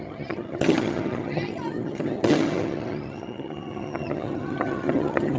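Fireworks going off: two sharp bangs, about half a second in and again near the middle, over a steady bed of more distant bursts, with a long thin whistle in the second half.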